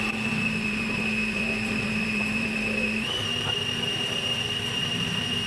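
Kenwood food processor motor running steadily, blending chickpeas into hummus, with a constant high whine over a low hum. About three seconds in, the whine steps slightly up in pitch.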